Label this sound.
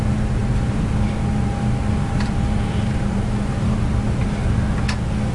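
room hum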